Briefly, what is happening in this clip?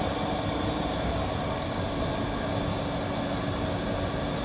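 Cyclematic CTL-618EVS tool room lathe's variable-speed spindle running as its speed is turned up to about 3000 RPM and back down.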